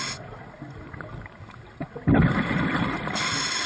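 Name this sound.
scuba regulator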